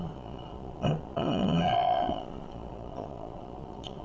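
A man's single loud non-speech vocal outburst about one and a half seconds in, lasting under a second, just after a brief click.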